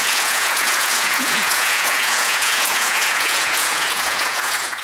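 Audience applauding, a steady burst of clapping that dies away quickly near the end.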